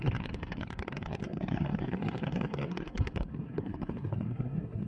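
Automatic gunfire in fast bursts from soldiers' weapons during a military tactical exercise: one long burst, then another about two seconds in, trailing off into scattered single shots. A steady low rumble runs underneath.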